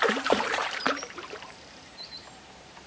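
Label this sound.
fish splashing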